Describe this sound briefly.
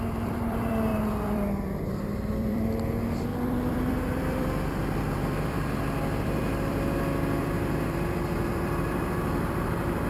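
Heavy truck's diesel engine running steadily while pulling a loaded container trailer.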